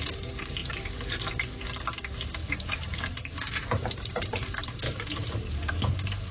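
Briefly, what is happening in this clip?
Potato and carrot pieces frying in hot oil in a wok.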